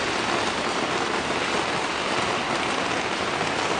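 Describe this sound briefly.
Steady rain falling on a wet street and pavement, a continuous even hiss.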